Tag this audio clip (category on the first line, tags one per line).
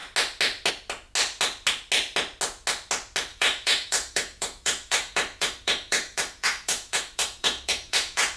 Sound effects > Human sounds and actions
indoor
XY
Solo-crowd
Tascam
FR-AV2
Applauding
Rode
NT5
Applause
AV2
individual
solo
clap